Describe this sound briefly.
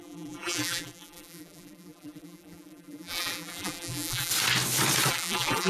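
Sheets of paper being handled on a desk.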